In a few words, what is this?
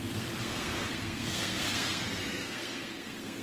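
kart engine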